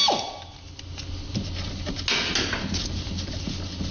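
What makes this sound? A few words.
air ratchet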